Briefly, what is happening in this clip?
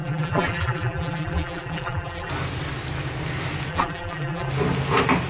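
Beaten eggs sizzling as they fry in oil in a non-stick wok, with irregular sharp taps and scrapes of a slotted spatula against the pan as the egg is stirred and broken into pieces. A steady low hum runs underneath.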